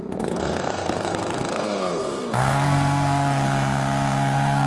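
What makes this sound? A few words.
chainsaw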